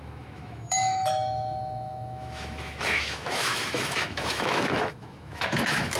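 A two-note ding-dong doorbell chime about half a second in, high note then low, ringing out for about two seconds. It is followed by footsteps and the clicking of the door lock being opened near the end.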